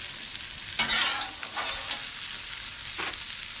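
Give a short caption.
Shrimp frying and sizzling on the steel top of a 22-inch Blackstone Adventure Ready griddle, with a metal spatula scraping across the plate as they are flipped.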